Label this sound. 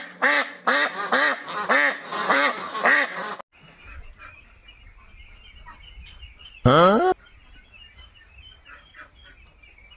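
duck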